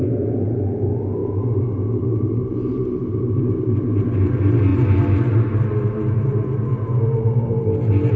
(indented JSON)
{
  "title": "Kirche am Tempelhofer Feld",
  "date": "2011-04-15 17:40:00",
  "description": "Innenraum mit Stimme+Bassklarinette (wanco)",
  "latitude": "52.48",
  "longitude": "13.38",
  "altitude": "51",
  "timezone": "Europe/Berlin"
}